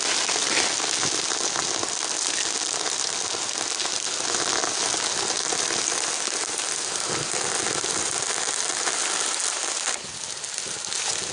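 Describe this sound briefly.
Small open wood fire crackling and hissing, with sucuk sausage cooking directly on the embers. Dense fine crackles run throughout.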